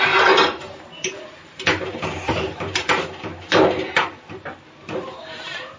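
Metal spoon stirring boiling milk tea in an aluminium saucepan, clinking and scraping against the pan several times.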